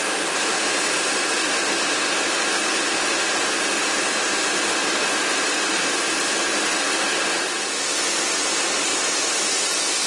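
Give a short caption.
Compressed-air paint spray gun spraying clear coat onto a car door: a loud, steady hiss of air and atomised paint.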